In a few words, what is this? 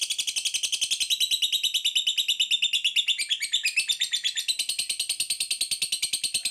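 lovebird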